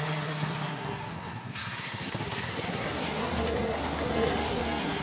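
Motorcycle engine running as the bike rides along a muddy dirt track, with tyres splashing through water and mud from about one and a half seconds in.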